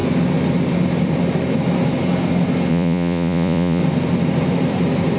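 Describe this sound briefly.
JCB 4DX backhoe loader's diesel engine running steadily under load, a continuous low drone, as the machine holds a suspended transformer.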